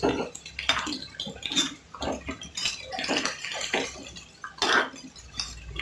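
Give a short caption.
Chicken pieces deep-frying in hot oil in a metal kadai, sizzling and bubbling, with a perforated metal spoon clinking and scraping against the pan as the pieces are turned.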